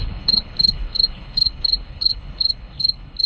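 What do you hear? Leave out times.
Insect chirping.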